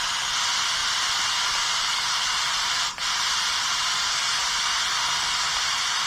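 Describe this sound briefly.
FM radio static from a Dizo Star 300 feature phone's loudspeaker while it searches for stations.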